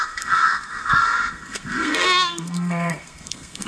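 Young sheep and goats bleating: several wavering calls one after another, the last near the end.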